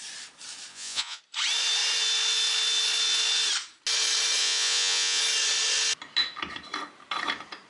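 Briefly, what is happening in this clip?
A power tool cleaning out the bore of a cast-iron drill press head casting: a rough scraping burst.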